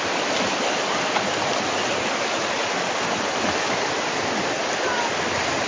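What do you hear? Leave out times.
Shallow rocky river running over stones.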